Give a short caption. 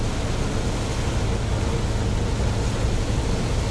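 Mitsubishi Fuso heavy truck's diesel engine droning steadily at cruising speed, under the hiss of tyres on a rain-wet road.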